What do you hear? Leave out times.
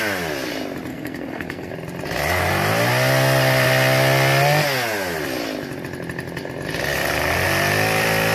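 Small two-stroke chainsaw cutting dry, dead birch logs.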